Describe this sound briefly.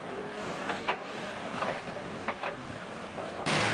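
Firecrackers exploding.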